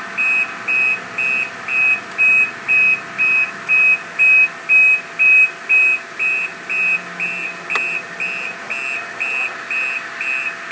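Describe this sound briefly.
Reverse alarm of a CAT 950M wheel loader backing down off a lowboy trailer.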